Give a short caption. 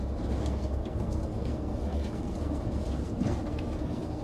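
A coach's engine and tyre noise heard from the driver's seat while driving steadily along a rough lane, with scattered light rattles and knocks from the cab.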